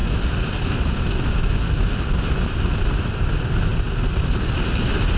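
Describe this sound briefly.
Wind buffeting the microphone on a Kawasaki Ninja 500R at road speed, a steady rushing roar, with the bike's parallel-twin engine running underneath.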